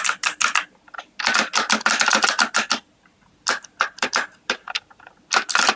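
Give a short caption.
Fast typing on a mechanical keyboard with clicky Kailh Blue switches, some keys topped with metal keycaps.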